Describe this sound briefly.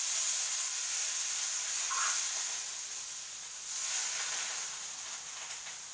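Steak searing in a hot frying pan, a steady loud sizzle with a few small pops of spattering fat.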